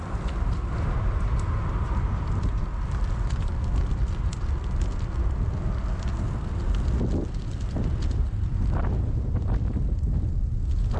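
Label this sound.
wind noise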